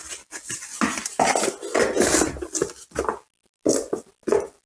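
Hands handling trading-card packaging: cardboard and a foam box insert rustle and scuff in irregular bursts, with a few sharp clicks near the end as a card is pulled out.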